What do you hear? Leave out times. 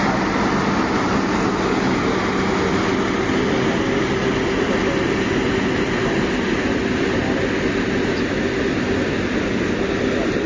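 Plasser RM900 high-output ballast cleaning machine running: a loud, steady drone of its diesel engines and machinery, with a constant low hum.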